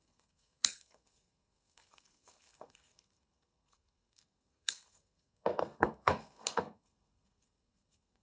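Red-handled cutters snipping through artificial leaf stems: two sharp snips, about half a second in and about four and a half seconds in, with rustling of the plastic leaves between them. A quick run of knocks and crinkles follows about five and a half seconds in.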